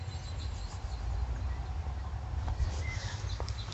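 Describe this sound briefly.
Birds chirping and calling.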